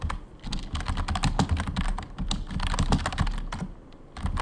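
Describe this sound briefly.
Typing on a computer keyboard.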